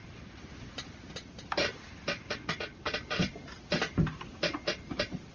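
Steam iron and cotton fabric being handled on a pressing surface while pleats are pressed: a string of irregular light taps and clicks, with two duller knocks about three and a half and four seconds in.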